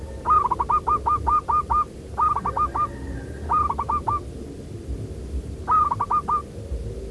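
Zebra dove (perkutut) cooing: four quick runs of short, evenly spaced notes, about five to seven to a run, the first run the longest.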